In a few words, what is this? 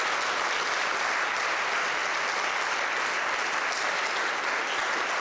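applause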